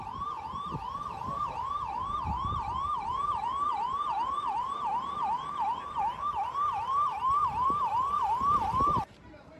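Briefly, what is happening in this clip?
Vehicle siren in a fast yelp.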